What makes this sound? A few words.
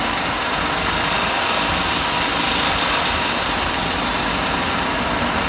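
traffic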